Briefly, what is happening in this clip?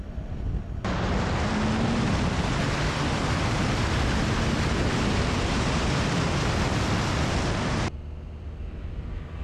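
BMW M2 Coupé's 3.0-litre twin-turbo straight-six driving on the road, its note rising and falling through the revs.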